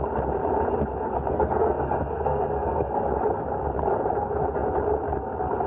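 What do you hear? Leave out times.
Side-by-side UTV driving a gravel trail at around 25 to 30 mph: steady engine drone mixed with tyre and gravel noise, heard from inside the cab.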